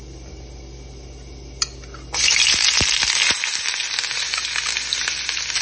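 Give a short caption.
Hot oil in a kadai, quiet but for a few sharp pops from the last mustard seeds.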